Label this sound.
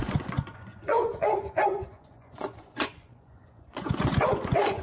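go-kart engine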